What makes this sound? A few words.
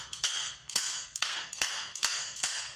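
hammer tapping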